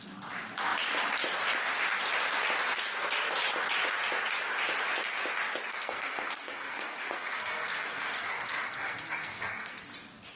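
Audience applauding, many hands clapping together; it starts about a second in and dies away near the end.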